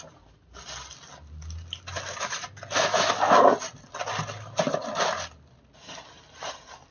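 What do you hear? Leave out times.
Paper wrapping being handled and unfolded by hand.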